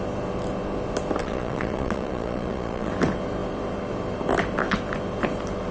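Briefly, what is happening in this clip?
Small plastic paint pots being handled in a clear plastic case: scattered light clicks and taps of plastic on plastic.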